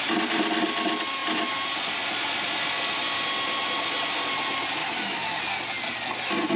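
Electric drain-cleaning machine (power drain snake) running steadily, working the cable through a grease clog in a kitchen drain line, and shutting off at the very end.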